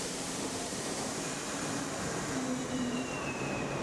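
R62A subway train pulling out of the station: a steady rumble and hiss of the moving cars with a few held motor tones, and a thin high tone that slides slightly down about three seconds in.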